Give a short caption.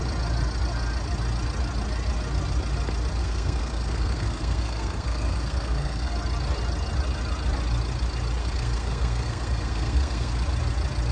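Road vehicles' diesel engines idling steadily with a low rumble while the barriers are down.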